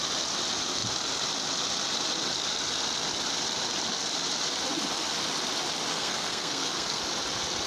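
Rain falling steadily outside a screened window: an even, unbroken hiss.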